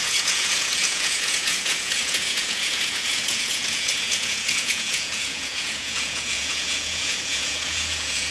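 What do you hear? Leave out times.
Battery-powered Tomy Plarail toy Thomas train running on plastic track.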